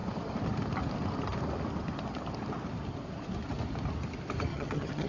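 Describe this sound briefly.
Riding on a 1/8-scale live steam miniature train: a steady rumble of wheels running on the track, with scattered clicks and clunks.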